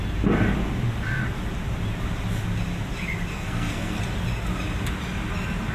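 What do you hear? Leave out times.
Birds calling briefly now and then over a steady low rumble.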